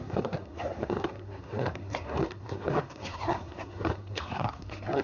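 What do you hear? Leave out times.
A mouth biting and chewing crushed white ice, close up.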